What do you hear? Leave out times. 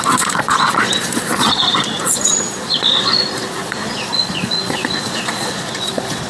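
A black dog rolling on its back in grass.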